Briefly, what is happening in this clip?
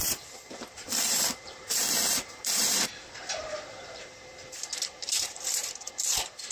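Electric arc welding on steel bars.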